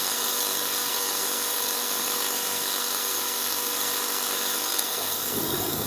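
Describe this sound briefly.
Compressed air from an external compressor hissing into an oil burner, standing in for the burner's faulty built-in air pump.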